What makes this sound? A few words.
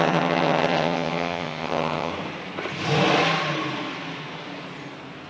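car engine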